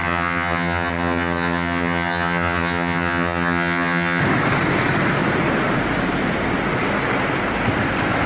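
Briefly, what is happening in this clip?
Passing road traffic: diesel truck engines pulling and motorcycles going by, with engine notes rising several times as the vehicles accelerate.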